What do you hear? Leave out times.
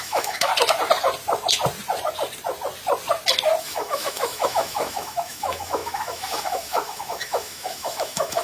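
Many newly hatched grey francolin chicks peeping rapidly and continuously, with a few sharp clicks scattered through.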